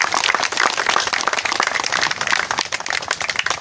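A small crowd applauding with hand claps, dying away just before the end.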